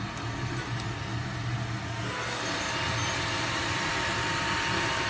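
A filament 3D printer running mid-print: a steady mechanical hum with a thin high whine and fan hiss, growing louder about two seconds in.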